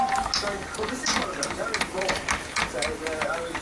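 Old steel strings being taken off an electric guitar: irregular clicks and ticks as the slack strings rattle against the frets, nut and tuning pegs.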